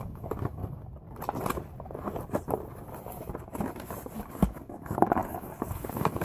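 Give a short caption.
Cardboard and plastic packaging being handled and pulled apart by hand.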